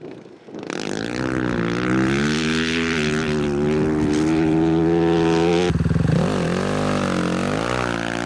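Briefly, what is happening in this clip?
KTM 450 Rally motorcycle's single-cylinder engine revving up and down as it is ridden hard through soft sand, the pitch rising and falling repeatedly.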